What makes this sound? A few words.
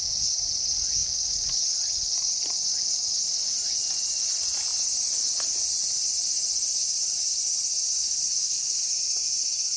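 insects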